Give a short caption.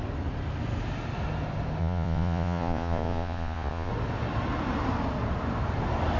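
Highway traffic passing close by: cars and a heavy truck going past.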